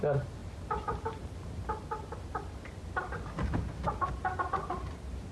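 Aseel chickens clucking in short runs of quick clucks, on and off.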